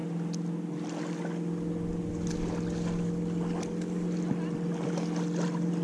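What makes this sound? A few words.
motorboat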